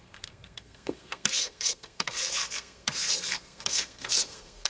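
Chalk scratching on a blackboard: about six quick, rasping strokes of a word being written by hand, after a few soft knocks.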